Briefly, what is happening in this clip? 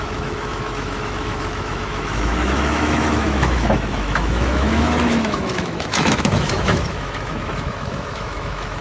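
Big John Deere farm tractor's diesel engine running under load as it drives over a car, with its pitch rising and falling a few times and several sharp cracks of the car body crushing.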